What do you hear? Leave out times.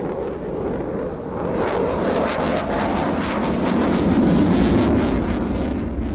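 RAF Eurofighter Typhoon's twin EJ200 turbofans roaring in afterburner on a display pass. The roar builds to its loudest.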